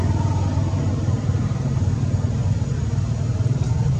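A steady low engine rumble, like a motor idling, with a faint thin high tone above it.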